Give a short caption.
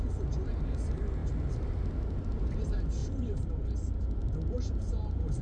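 Steady low rumble of a car's road and engine noise heard from inside the cabin while cruising on a highway.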